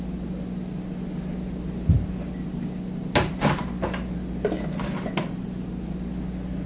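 Kitchen handling sounds: a dull thump about one and a half seconds in, then a quick run of about six clinks and knocks, like a glass seasoning jar, spoon and other items being set down and moved on a stone worktop, over a steady low hum.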